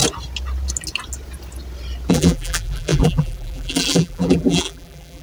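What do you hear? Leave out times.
A metal spoon scraping and knocking against a stainless steel pot and an enamel pot as stew is scooped across, in scattered separate taps.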